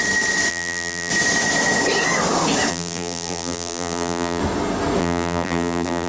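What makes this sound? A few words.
train air hiss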